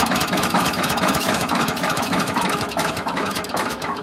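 Stationary diesel engine idling slowly with a steady beat, winding down as it is shut off at the fuel pump; the beats grow quieter and further apart toward the end.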